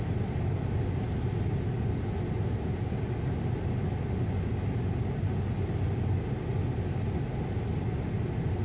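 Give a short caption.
Car engine idling, heard from inside the cabin as a steady low rumble.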